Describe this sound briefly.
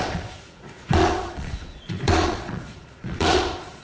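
Strikes landing on focus mitts during pad work.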